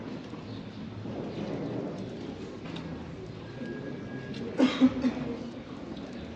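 A pigeon calling in a short run of low pulses about four and a half seconds in, the loudest sound, over the steady background noise of a pedestrian street.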